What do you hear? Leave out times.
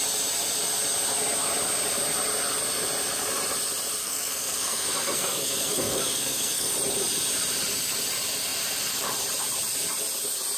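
Plasma cutting arc on a Langmuir Crossfire CNC plasma table hissing steadily as it cuts 18-gauge sheet steel.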